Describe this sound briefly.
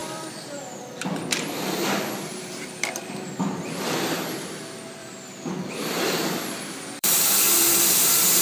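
CO2 laser engraving and cutting machine at work.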